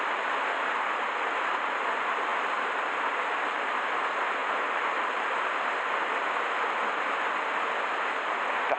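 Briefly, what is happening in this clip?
Mountain stream rushing over rocks and small cascades: a steady, even rush of water.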